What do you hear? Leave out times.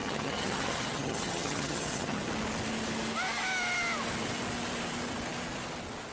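A vehicle running amid heavy wind rush on the microphone, with a steady low drone.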